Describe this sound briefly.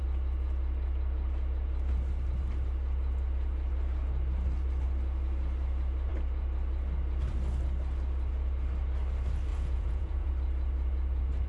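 Boat engine running with a steady, deep drone.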